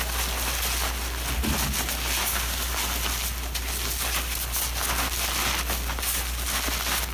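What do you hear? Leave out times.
Wet foam sponges soaked in thick detergent suds being squeezed and kneaded by hand: soft squelching with a dense crackle of many small bubbles, swelling a little with the harder squeezes.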